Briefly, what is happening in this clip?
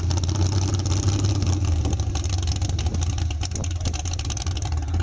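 Newly installed 468 big-block Chevy V8 in a lifted mud-racing truck running at low speed as the truck rolls along: a loud, steady, deep rumble with no big revs.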